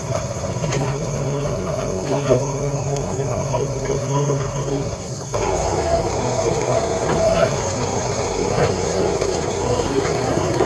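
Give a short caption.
Reverse-osmosis watermaker running during commissioning: a steady pump hum, with faint clicks and rattles over it.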